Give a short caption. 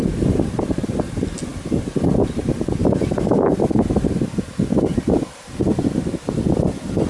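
Wind buffeting the microphone.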